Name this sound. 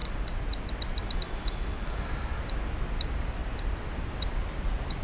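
computer mouse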